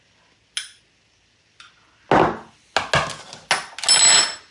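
A metal spoon knocking against a mixing bowl and a small glass jar while garlic is spooned in: several sharp knocks from about halfway through, then a louder ringing clink of metal near the end.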